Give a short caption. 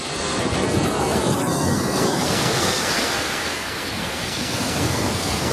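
Sea surf breaking on a pebble shore: waves wash in and draw back.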